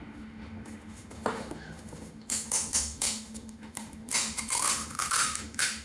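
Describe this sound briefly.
Crisp fried pani puri shells crunching.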